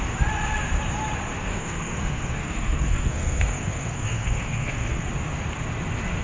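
Outdoor ambience: wind rumbling on the phone's microphone under a steady high-pitched drone, with a couple of faint chirps about half a second in.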